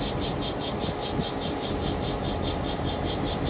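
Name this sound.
diesel locomotive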